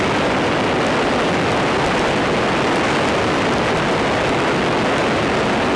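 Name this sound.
microlight trike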